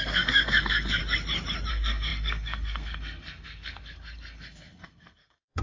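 An animal's rapid run of short, high calls, about six a second, fading away over about five seconds above a low hum.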